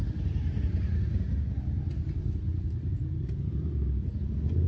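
Road traffic with motorbikes and cars moving past, a steady low rumble. A motorcycle passes near the start.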